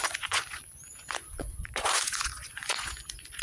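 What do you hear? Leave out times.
Footsteps crunching irregularly through grass and dry leaf litter. A steady high insect trill runs behind them.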